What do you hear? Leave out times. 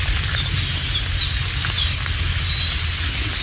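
Outdoor birdsong: many small birds chirping and calling throughout.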